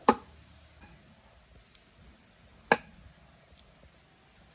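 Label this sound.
chime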